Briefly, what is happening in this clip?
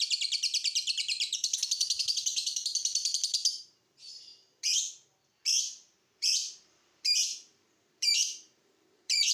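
Lovebird calling.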